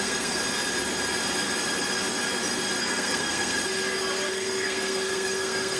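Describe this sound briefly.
Steady turbine whine and rush of a large military cargo aircraft, heard from inside its cargo hold.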